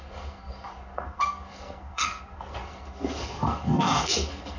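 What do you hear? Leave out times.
Two French bulldogs playing over a plush toy, making short dog vocal sounds.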